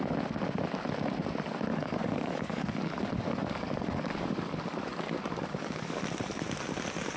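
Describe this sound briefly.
Steady rain pattering on a nylon poncho shelter and wet leaf litter, a dense crackle of countless drops.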